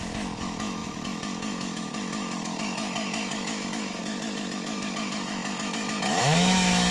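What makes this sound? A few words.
chainsaw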